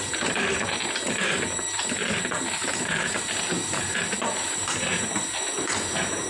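Hand-pumped knapsack sprayer at work: irregular mechanical clicking and creaking from the pump over a steady hiss, with footsteps on a bamboo slat floor.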